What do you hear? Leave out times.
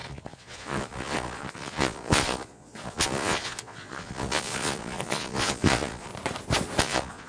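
Muffled rubbing of clothing against a phone's microphone inside a pocket, with irregular knocks and thumps as the wearer walks.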